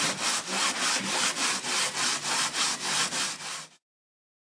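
Sandpaper on a hand sanding block rubbed back and forth over the fiberglass-and-carbon-fiber patch on a racing shell's hull, fairing the fill flush with the rest of the hull. Quick, even strokes, about three or four a second, that cut off abruptly about four seconds in.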